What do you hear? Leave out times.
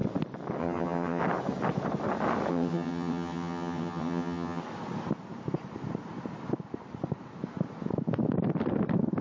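A car driving, heard from inside the cabin: steady road and wind noise with scattered small knocks, and indistinct voices.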